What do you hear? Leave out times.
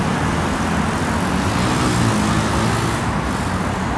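Steady road traffic from a busy multi-lane road, cars streaming past.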